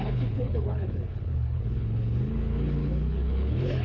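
Side-by-side UTV engine working hard to climb a rock ledge, its low note running under load and the revs rising toward the end. Spectators' voices can be heard over it.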